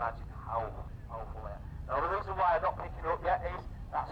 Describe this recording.
Apollo the eagle owl ... falconer with radio mic through the PA system ... lavalier mics clipped to baseball cap ... warm sunny morning ...